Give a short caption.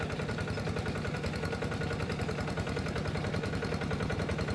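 Single-cylinder diesel engines of walk-behind two-wheel tractors running steadily under load with a fast, even beat as they plough wet paddy mud.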